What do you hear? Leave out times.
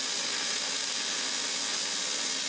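Jefferson 180 amp MIG welder running a continuous bead along the long edge of a roll-cage fixing plate on a car floor.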